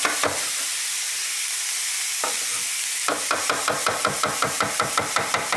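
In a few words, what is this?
knife chopping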